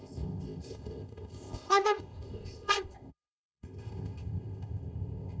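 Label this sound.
vehicle horn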